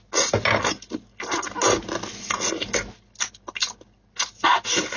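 Close-up eating sounds: chewing and sucking saucy braised ribs off the bone, with plastic-gloved hands rubbing and tearing at the meat. Irregular bursts of noise, with a brief pause just after four seconds in.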